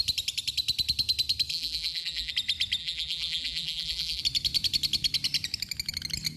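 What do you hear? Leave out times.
Lovebird calling.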